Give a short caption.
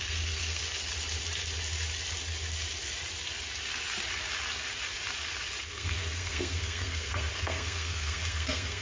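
Water spinach sizzling as it is stir-fried in a hot pan, with a metal spatula clicking against the pan now and then. A low hum comes and goes underneath.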